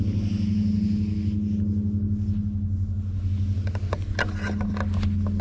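A low, steady pulsing hum throughout, with rustling and scratching from a hand stroking a cat's fur from about three and a half seconds in.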